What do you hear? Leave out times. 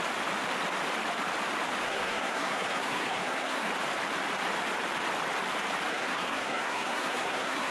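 Holme Force, a small woodland waterfall, with water rushing and splashing steadily down over rocks.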